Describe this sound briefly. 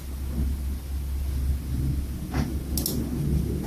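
Computer mouse clicking, scattered single and paired clicks spread irregularly through the stretch, over a faint steady low hum.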